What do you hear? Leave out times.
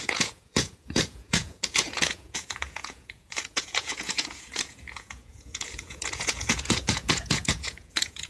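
Lined notebook paper being torn and crumpled by hand in several bursts, with many irregular sharp clicks and taps in between.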